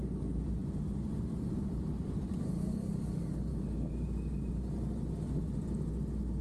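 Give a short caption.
Motorcycles running at low speed, a steady low engine sound with no revving.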